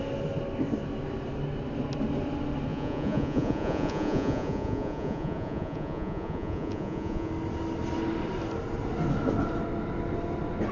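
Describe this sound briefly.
Onboard running sound of a Tobu electric commuter train: a steady rumble of wheels on rail under a traction-motor and gear whine, with a few sharp rail clicks.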